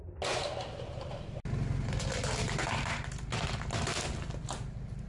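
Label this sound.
plastic cups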